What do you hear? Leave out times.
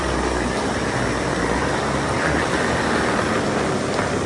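Continuous rattling rumble of a long roller slide's narrow rollers spinning under riders sliding down it.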